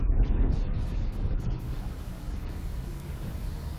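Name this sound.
wind noise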